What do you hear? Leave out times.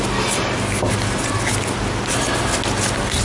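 Hands rolling and smoothing a ball of bread dough between the palms.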